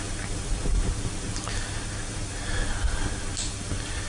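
Silicone pastry brush dabbing melted butter onto sheets of filo pastry: soft brushing and dabbing with a few small clicks, over a low steady hum.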